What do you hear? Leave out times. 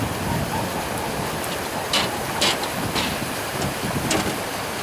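A swollen, fast-flowing river rushing in flood beneath a suspension footbridge, heard as a steady wash of noise.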